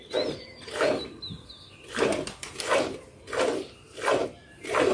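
A cow being milked by hand into a steel bucket: the jets of milk hiss into the milk already in the pail in a steady rhythm, about one and a half squirts a second. Faint bird chirps sound early on.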